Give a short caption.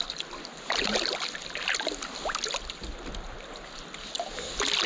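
Kayak paddle strokes: the blades dip and splash in the water.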